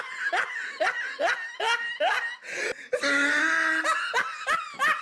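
Hearty laughter in short rapid ha-ha bursts, about four a second. A held high-pitched squeal breaks in about three seconds in, and the laughing then starts again.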